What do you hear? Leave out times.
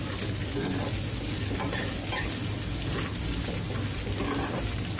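Chopped onion, garlic, ginger, green chillies and cashews sizzling in a little oil in a frying pan, stirred with a steel spoon that scrapes and clicks against the pan now and then.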